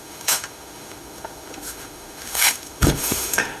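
Seasoning containers and a pickle jar being handled and set down on a table: a sharp knock about half a second in, another about two and a half seconds in, then a short clatter around three seconds in.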